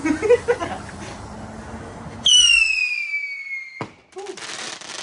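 A handheld whistling firework goes off: a sudden loud whistle starts high and slides steadily down in pitch for about a second and a half, then cuts off with a sharp crack. About a second of hissing follows.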